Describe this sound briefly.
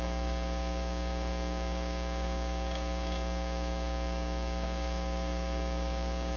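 Steady electrical mains hum with a few faint clicks, from buttons being pressed on a Roland MV-8800 workstation while browsing for a bass sound.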